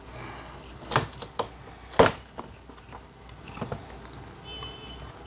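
A few sharp plastic knocks and clicks as the clear plastic spin-tub cover of a semi-automatic washing machine is handled, the loudest a little over one and a half seconds in.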